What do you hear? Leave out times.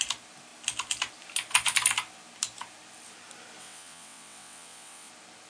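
Computer keyboard typing: a few separate keystrokes.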